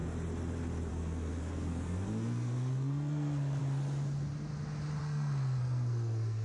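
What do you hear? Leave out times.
Jet ski engine running under way with the hiss of spray and wind.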